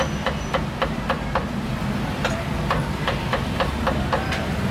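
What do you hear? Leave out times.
Meat cleaver chopping cooked meat on a round wooden chopping block.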